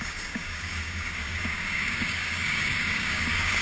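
Wind rushing over a camera microphone during a downhill ski run, with the hiss of skis sliding on packed snow; it grows gradually louder toward the end.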